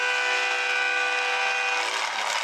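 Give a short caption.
Antique Oliver tractor engine under full load, pulling a weight-transfer sled at a steady, unchanging pitch.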